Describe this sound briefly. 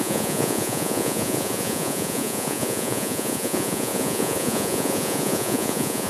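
Steady heavy rain, an even hiss.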